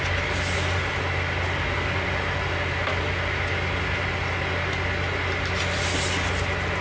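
Pages of a large hardcover photobook being turned by hand: two soft paper swishes about five seconds apart, with a light tick between them, over a steady low hum.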